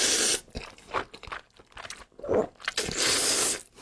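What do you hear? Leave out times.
Close-miked eating: wet chewing and smacking on a sauce-glazed wing.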